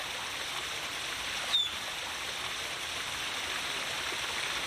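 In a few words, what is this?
waterfall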